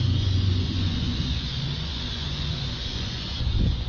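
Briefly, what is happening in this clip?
Self-serve car wash spray wand hissing steadily as it sprays pre-soak onto a car's bodywork, over a low steady hum.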